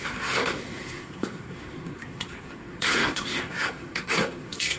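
Hands handling a sheet of thin plastic card on a desk, sliding and rubbing it, with light clattering of hobby tools being picked up and set down; the handling is faint at first and turns louder and busier about three seconds in.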